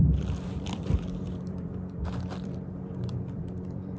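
A soft bump at the start, then faint, sparse rustling and crinkling of tissue paper as packed baby clothes are handled.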